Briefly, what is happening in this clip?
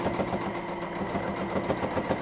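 Computerized domestic sewing machine stitching a straight line at a steady speed. The needle strokes come in a fast, even rhythm over a steady motor whine.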